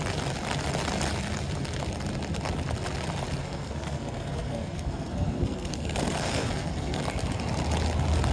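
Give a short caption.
Heavy rain falling on a city street with traffic running, a steady rush of rain noise throughout.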